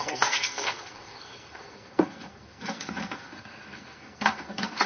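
A live blue crab is dropped into a stainless-steel stockpot with metal tongs: scattered knocks and scrapes of shell and tongs against the pot, with a sharp click about two seconds in.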